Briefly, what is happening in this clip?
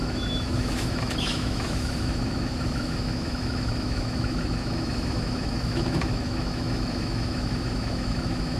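A vehicle engine idling steadily, an even low hum with a steady high whine above it.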